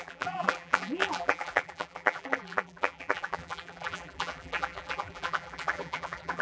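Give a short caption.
A small crowd of spectators clapping.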